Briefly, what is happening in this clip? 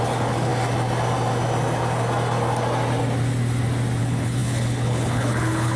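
Heavy machinery running with a steady low hum.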